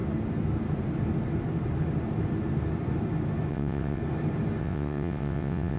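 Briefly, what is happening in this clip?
Sound-design drone made from a re-composed street field recording: a steady low rumble.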